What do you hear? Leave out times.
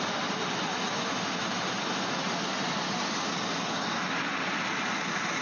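Fire trucks' diesel engines running.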